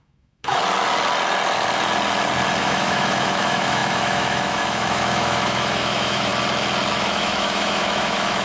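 Portable tire-inflator air compressor switched on, starting abruptly about half a second in and then running steadily as its small motor and pump push air.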